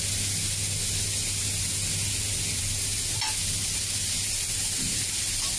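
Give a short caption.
Cauliflower florets sizzling in hot oil in a frying pan as they are stir-fried dry, before any water goes in.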